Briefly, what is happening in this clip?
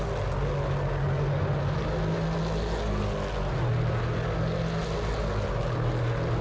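Loud, steady drone of racing car engines running on the circuit, with no single car passing by.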